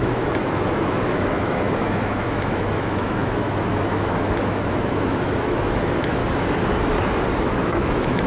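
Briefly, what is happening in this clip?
City street traffic: cars and a minivan passing at low speed, a steady wash of engine and tyre noise with a low engine hum underneath.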